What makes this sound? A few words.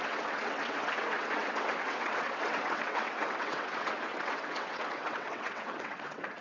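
applause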